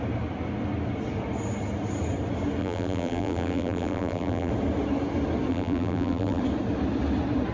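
MTR M-Train electric multiple unit running through a tunnel, heard from inside the car: a steady wheel-and-track rumble. A low hum grows louder from about two and a half seconds in.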